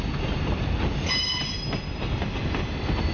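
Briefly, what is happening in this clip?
Freight cars rolling past on a wooden trestle, wheels clicking over the rail joints and squealing in several short high-pitched spells.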